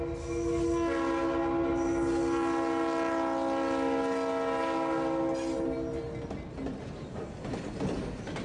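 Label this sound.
train horn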